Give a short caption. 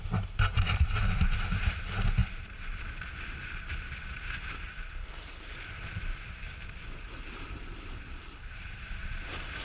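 Snowboard sliding over packed snow with wind buffeting the action camera's microphone.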